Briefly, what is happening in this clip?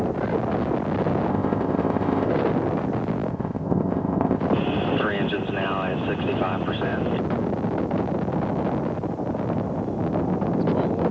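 Space Shuttle Atlantis climbing on its solid rocket boosters and three main engines: a steady, deep rocket rumble heard from the ground.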